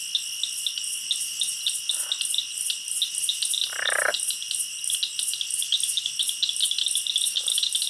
Krause Springs, TX, USA - Gemini Insects, Birds & Reptiles
Recorded with a pair of DPA 4060s and a Marantz PMD661